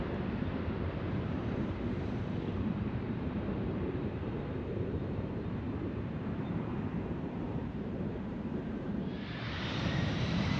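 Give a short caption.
Jet airliner coming in to land, its engines passing over.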